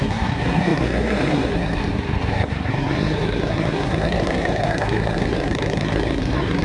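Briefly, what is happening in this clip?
Small go-kart engine running hard, heard from on board the kart, its pitch rising and falling with the throttle through the corners.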